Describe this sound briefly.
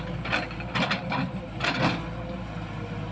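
Tata Hitachi EX200LC hydraulic excavator's diesel engine running steadily under load.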